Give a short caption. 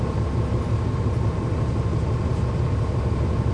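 Cummins ISL9 six-cylinder diesel engine of a 2009 NABI 40-SFW transit bus running steadily. It makes a constant low rumble with a steady high tone over it, and there are no rev changes or gear shifts.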